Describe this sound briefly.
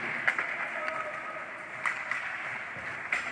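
Ice hockey play: skate blades scraping and carving the ice under a steady rink hum, with several sharp clacks of sticks on the puck or the boards.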